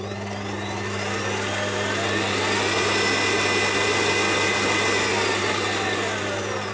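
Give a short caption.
Kenwood Chef KMC510 mixer's brushed motor running after a brush repair.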